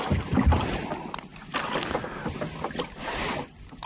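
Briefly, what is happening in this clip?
Knocks and clatter of handling on a small fishing boat.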